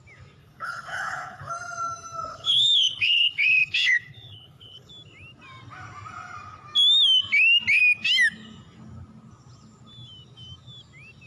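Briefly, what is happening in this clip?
Oriental magpie-robin singing.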